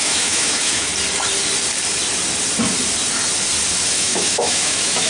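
Warm water sizzling and hissing in a hot kadai (Indian wok) where moong dal has just been dry-roasted, with a few small pops.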